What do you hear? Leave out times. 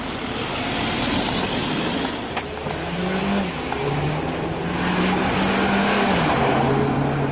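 Audi A1 hatchback driven hard through a tight barrier course, its engine note holding and changing pitch in steps as it is worked through the bends.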